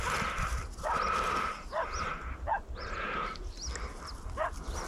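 A Labrador retriever breathing hard and sniffing as it works a scent, in soft repeated breaths about once a second, with a few short high chirps.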